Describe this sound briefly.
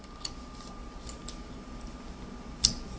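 A few faint, sharp clicks of a loom hook and rubber bands against the plastic pegs of a Rainbow Loom as bands are moved onto the pegs.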